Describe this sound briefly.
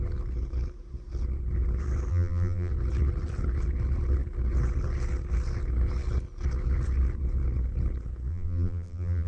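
Close-up handling noise: a low rumble with rough scraping and small knocks as hands work the display mount on the handlebar right by the microphone.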